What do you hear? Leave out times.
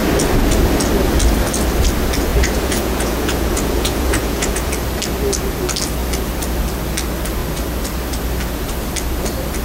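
Winter night outdoor ambience.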